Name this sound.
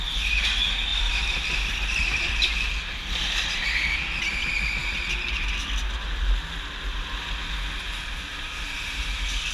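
go-kart tyres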